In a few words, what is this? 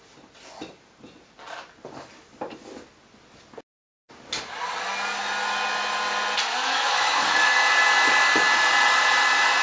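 heat gun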